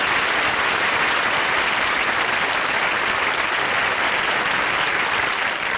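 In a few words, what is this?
audience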